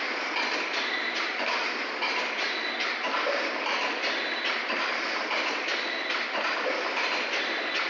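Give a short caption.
Multi-track vertical form-fill-seal pouch packing machine running, a continuous dense clatter of rapid mechanical clicks and knocks.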